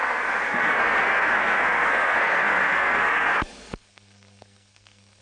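Audience applause in a hall at the end of a speech, rising into a dense, even crackle on an old film soundtrack. About three and a half seconds in it cuts off with two sharp clicks at a splice, leaving faint hiss, a low hum and scattered ticks.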